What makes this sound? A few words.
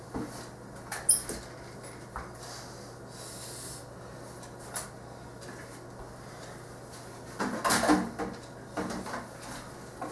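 crutch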